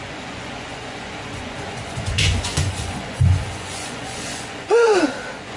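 Gulping water from glasses, with a sharp click and a couple of soft low knocks around the middle. About four and a half seconds in comes a short groan that falls in pitch, a reaction to swallowing a piece of aloe vera.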